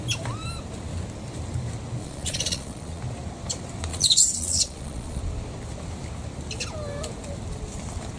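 A baby monkey gives short squeaking cries, three times, each sliding in pitch. Rustling runs between them, with one short loud rustling burst about four and a half seconds in.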